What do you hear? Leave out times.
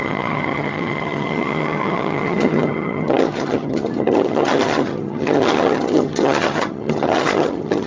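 Steady jet-engine noise with a high, even whine from aircraft running on the flight line.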